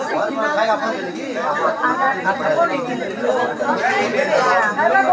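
Overlapping chatter of a crowded group of people talking at once, many voices mixing together.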